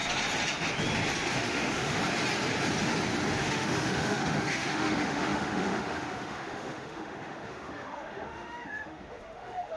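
A four-storey building collapsing: a loud, steady rumble of falling masonry and debris that fades away over the last few seconds, with voices faintly behind it.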